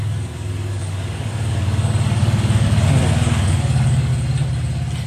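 Low engine hum of a road vehicle, swelling to a peak about two and a half seconds in and then fading.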